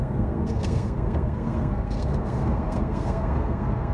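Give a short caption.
Steady tyre and road noise inside the cabin of a Hyundai Ioniq Electric driving along a curving slip road.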